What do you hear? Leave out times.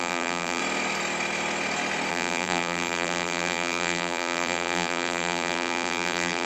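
Milling machine end mill side-cutting a cylinder top casting to make its side parallel.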